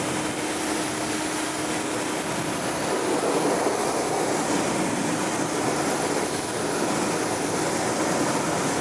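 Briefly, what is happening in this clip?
Active 2.0 electric pressure washer running with water spraying hard from the gun, a steady loud hiss over the hum of the motor.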